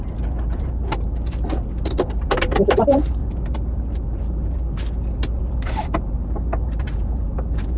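Metal clicks and clinks of a wood lathe's scroll chuck being tightened with a T-handle chuck key, busiest about two and a half to three seconds in, over a faint steady low hum.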